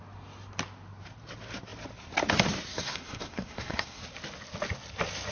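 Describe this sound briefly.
Plastic packaging crinkling and rustling as a new cabin air filter is taken out of its bag and cardboard box.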